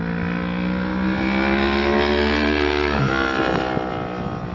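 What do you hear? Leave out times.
A motorcycle's engine passing at speed on a race track.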